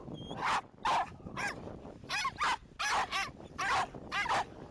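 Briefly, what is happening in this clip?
A dog barking repeatedly in short, sharp barks.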